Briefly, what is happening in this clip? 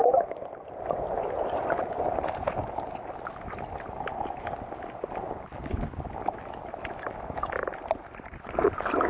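Sea water sloshing and gurgling around a phone held at the surface and dipped under, muffled underwater, with many small crackling clicks.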